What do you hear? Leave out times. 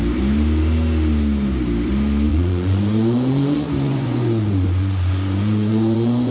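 Engine of an open tube-frame track car running on a chassis dyno, driving its rear wheel on the roller.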